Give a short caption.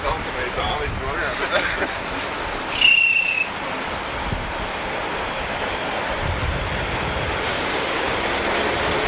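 NS 1200-class electric locomotive with an intercity train moving off past the platform.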